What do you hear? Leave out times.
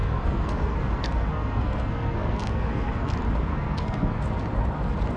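Steady low rumble of city traffic, with light irregular clicks scattered over it.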